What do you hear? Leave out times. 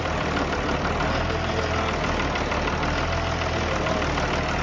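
Farm tractor's diesel engine idling steadily, with a whine above it that wavers slightly in pitch.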